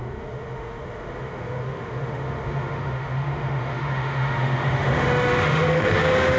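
A car approaching along the road, its engine note and tyre noise growing steadily louder until it reaches its loudest and passes close by at the very end, the pitch starting to drop as it goes by.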